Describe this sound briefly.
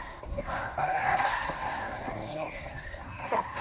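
Roosters crowing and clucking.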